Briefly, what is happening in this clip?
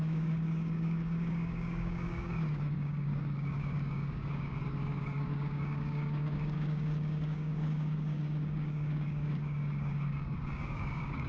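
Sport motorcycle's engine running at cruising speed, with wind rushing over the microphone.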